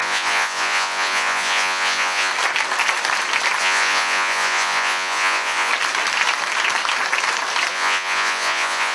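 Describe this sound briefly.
Audience applauding: dense, steady clapping from a full room.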